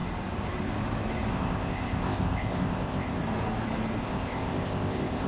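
R77E electric locomotive hauling a subway work train, approaching slowly through the tunnel into the station. Its steady rumble and motor hum grow gradually louder.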